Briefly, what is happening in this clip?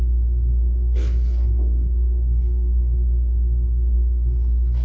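A steady low rumble with a faint constant hum over it, unchanged throughout.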